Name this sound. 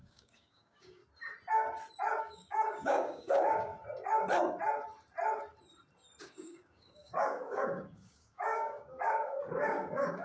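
dog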